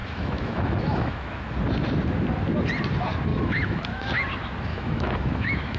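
A small dog barking hoarsely: a run of short, rasping barks about every half second to second, mostly in the second half.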